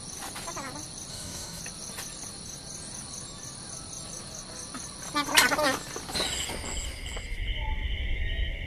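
Night insects chirring in a steady, finely pulsing chorus, broken by a short loud pitched sound a little past halfway. Near the end the chorus changes to a lower-pitched pulsing chirr over a low rumble.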